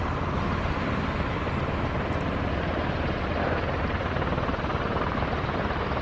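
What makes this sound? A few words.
helicopter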